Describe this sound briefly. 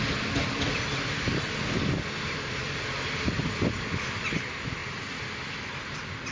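Passenger train of double-deck coaches hauled by two electric locomotives running past close by.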